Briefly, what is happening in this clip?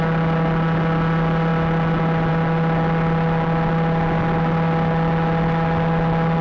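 Honda Gyro Canopy scooter engine running through a Moto Repair Garyuz II aftermarket exhaust, holding a steady drone at cruising speed.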